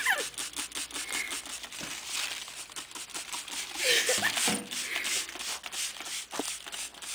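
Trigger spray bottle squirting cleaner in many quick bursts onto a stainless steel drinking fountain, mixed with paper towels rubbing and crinkling against the steel.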